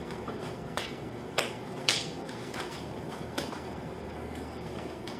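Arnis sticks knocking together in a fast hubud exchange: a handful of short, sharp clacks at uneven intervals, the loudest about one and a half seconds in.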